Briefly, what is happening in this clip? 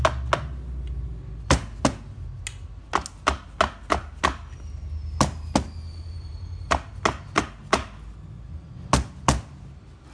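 Repeated blows of a red soft-faced mallet on the motor housing of a DTI205 core drilling machine, struck in quick runs of two to six taps, to knock the housing's top half loose so the armature can be removed.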